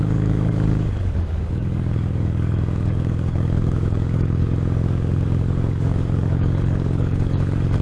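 Motorcycle engine running at a steady cruise of about 50 mph, heard from a microphone inside the rider's helmet with wind noise over it. About half a second in, the engine note breaks briefly and comes back slightly lower in pitch.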